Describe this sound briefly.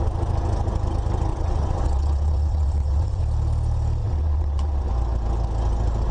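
Cessna 172SP's four-cylinder Lycoming IO-360 engine and propeller running at taxi power, heard inside the cabin.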